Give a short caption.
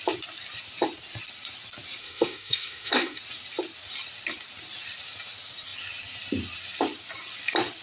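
Sliced shallots and ginger frying in oil in a steel pan, sizzling steadily, while a spatula scrapes and taps against the pan at irregular moments.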